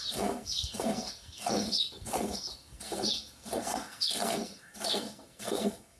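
Milk squirting from a cow's teats into a steel bucket of frothy milk during hand milking. The squirts come in a steady rhythm of about two a second.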